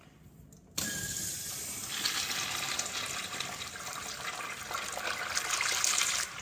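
Urinal flushing: a sudden rush of water starts about a second in, runs strongly for about five seconds, then stops shortly before the end.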